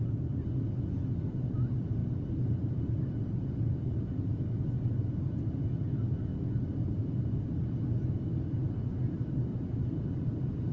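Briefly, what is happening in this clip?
Steady cabin roar of a Boeing 737-800's two CFM56-7B engines and the rushing airflow, heard from a window seat over the wing while the airliner climbs out after takeoff. A faint steady high whine runs beneath the roar.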